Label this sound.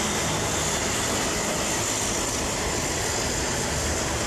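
road traffic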